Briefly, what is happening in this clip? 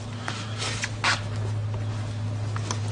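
A burning dry-grass tinder bundle crackling, with a few sharp pops, over a steady low hum.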